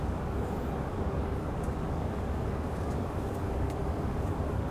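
Steady low background rumble with a faint constant hum, typical of machinery or ventilation noise, and a few faint ticks. No distinct wiping strokes stand out.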